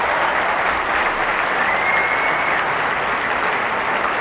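Large conference audience applauding, fading out near the end.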